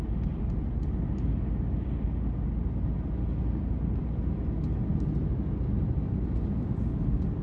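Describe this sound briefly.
Road noise inside a moving car's cabin: a steady low rumble of tyres and engine, with a few faint ticks.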